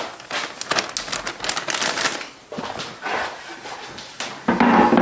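Plastic zipper bag crinkling and rustling as pork strips are shaken in coconut flour, thick for about three seconds and then softer. A louder knock comes about four and a half seconds in.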